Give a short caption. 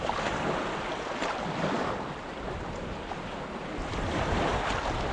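Small sea waves washing onto a sandy shore.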